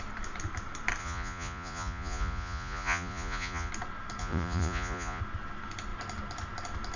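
Computer keyboard and mouse clicking: irregular keystrokes and button clicks, sometimes in quick clusters.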